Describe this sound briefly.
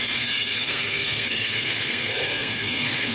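Metalwork on a steel truck body: a steady high rasping hiss that runs without a break.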